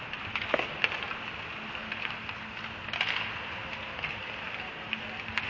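Ice hockey game sound: skates scraping across the ice with sharp clacks of sticks and puck, two loud ones about half a second in, over a steady low hum of the rink.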